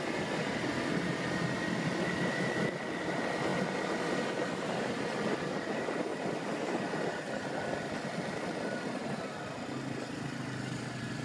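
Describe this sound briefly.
ATV engines running steadily under way on a dirt trail, with a continuous rush of noise over the engine note.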